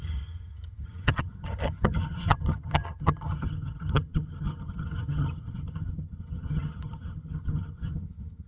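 Footsteps crunching and scuffing through deep dry leaf litter, an irregular run of crackles. Wind rumbles on the microphone.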